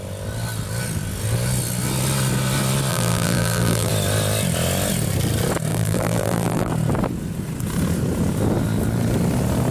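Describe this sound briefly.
Trail motorcycle engines revving hard on a steep muddy hill climb, the pitch rising and falling repeatedly as the riders work the throttle.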